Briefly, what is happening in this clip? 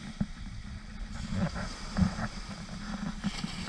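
Wind rumbling on the microphone over small waves washing onto a shingle beach.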